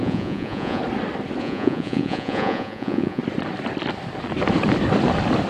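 Wind rushing over the camera's microphone at riding speed, with the uneven scraping hiss of a snowboard sliding over packed snow.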